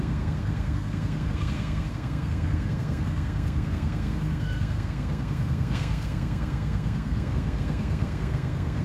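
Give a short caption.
A steady low mechanical drone with a constant hum, like a motor running nearby. A few faint, short, high chirps come through now and then.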